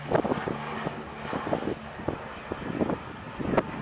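Canadair CL-415 water bomber's twin turboprop engines running as it flies low past, a steady low drone. Gusts of wind buffet the microphone throughout.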